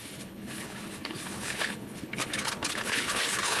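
Paper sandwich wrapper being handled and crumpled, a crinkling, crackling rustle that grows louder over the last couple of seconds.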